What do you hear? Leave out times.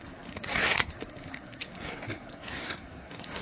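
A series of short, faint scraping and tearing sounds as the plastic shrink wrap on a sealed trading-card box is cut and pulled off.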